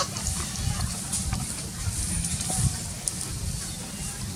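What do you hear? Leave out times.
Uneven low rumble on the microphone throughout, with faint voices in the background.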